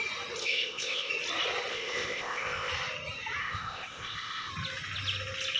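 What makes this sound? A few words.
birds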